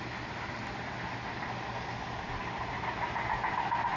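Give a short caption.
Distant diesel engines of heavy earthmoving equipment running steadily, working in the creek bed.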